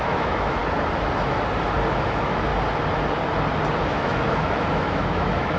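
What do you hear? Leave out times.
Steady city ambience at night: an even, continuous hiss over a low rumble of distant traffic.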